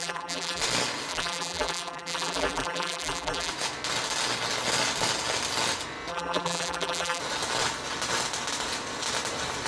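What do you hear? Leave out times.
Electric arc welder welding a steel fence post.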